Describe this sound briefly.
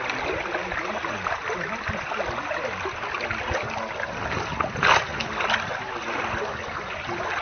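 Water rushing steadily out of a corrugated culvert into a canal, a constant splashing hiss, with a few sharp clicks.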